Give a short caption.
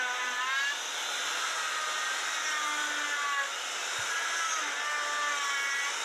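Electric wood router running at high speed and cutting into a wooden block. Its whine dips in pitch each time the bit bites into the wood and climbs back as the cut eases, over a steady rush of cutting noise.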